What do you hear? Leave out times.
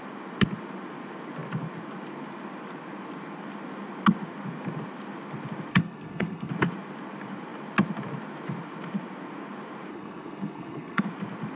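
Computer keyboard keys being pressed, a dozen or so separate clicks at uneven spacing: a few in quick succession.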